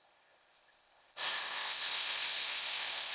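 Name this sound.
compressed air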